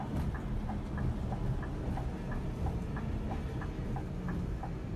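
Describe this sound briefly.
Cabin noise of a Scania K360 IB coach on the move: a steady low engine and road rumble.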